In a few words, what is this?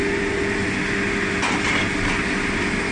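simmering pot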